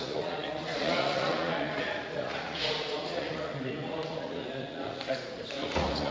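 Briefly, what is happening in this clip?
Men's conversation, mostly indistinct, in a large echoing hall.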